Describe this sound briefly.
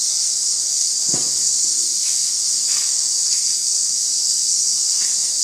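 Steady, high-pitched insect chorus that runs without a break, with a few faint clicks and taps scattered through it.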